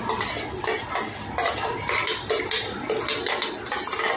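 Metal spoon scraping and clinking against a bowl, an irregular run of sharp clinks a few each second, as thick hung yogurt is scooped out into a pan of chicken.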